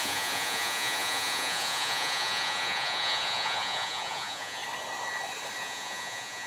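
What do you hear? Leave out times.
Handheld Revlon hair dryer switched on and blowing steadily: a rush of air with a thin high motor whine on top.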